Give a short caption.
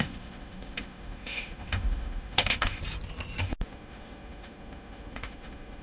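Water boiling in a stainless-steel pot over a steady rushing background, with scattered clinks of a metal utensil against the pot as Chinese broccoli is stirred.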